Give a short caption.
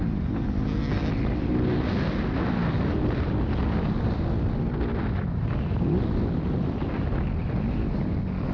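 Dirt bike engine revving up and down as it rides, its pitch rising and falling with the throttle, with wind buffeting the microphone.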